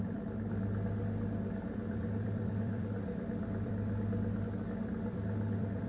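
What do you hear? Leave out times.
A small tanker's diesel engine running under way: a steady low drone with a throbbing hum.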